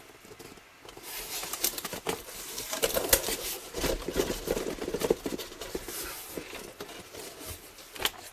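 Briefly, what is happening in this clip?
Cardboard shipping case being handled and lifted off a stack of sealed trading-card boxes: cardboard scraping and rustling, with scattered knocks and bumps.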